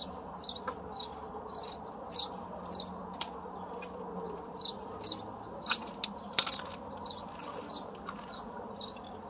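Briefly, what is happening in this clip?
Female merlin calling.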